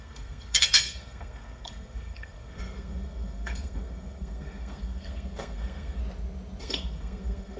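Metal fork and spoon clinking and scraping against a ceramic bowl and plate during a meal. A louder clatter of dishes comes about a second in, then single light clinks every second or two.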